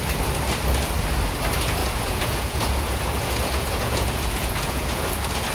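Steady rain falling on wet concrete paving, with scattered small drop ticks and a low rumble underneath.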